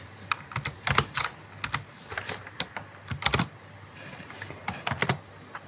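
Computer keyboard keystrokes: irregular taps in short bursts, with louder clusters about half a second in and again about three seconds in.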